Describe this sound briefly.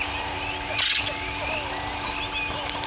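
Several wild birds calling and singing together in a morning chorus.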